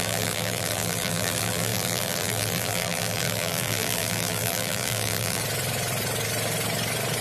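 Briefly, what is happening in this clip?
Small wooden fishing boat's engine running steadily under way, a constant low hum with a steady hiss over it.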